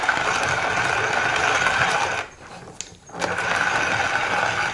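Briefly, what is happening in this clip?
Small parts clicking and rattling as they are handled and screwed together by hand, over a steady hum with a high tone.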